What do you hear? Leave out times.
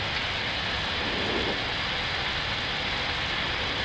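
Steady flight-deck noise of an Airbus A321neo descending on approach: an even rush of air with engine noise beneath, holding level throughout.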